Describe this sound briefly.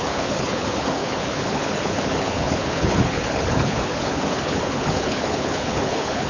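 A steady, even rushing hiss with no distinct events.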